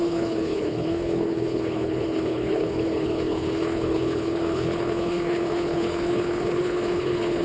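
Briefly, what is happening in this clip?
Hobby stock dirt-track race car's engine running hard at high revs.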